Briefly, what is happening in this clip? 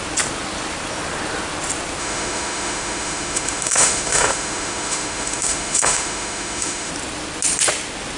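Dry sticks and twigs snapped by hand: a string of sharp, irregular snaps and cracks, some coming in quick pairs.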